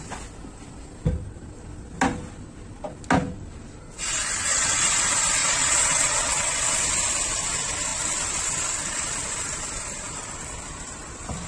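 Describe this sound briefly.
A few sharp knocks of kitchen utensils.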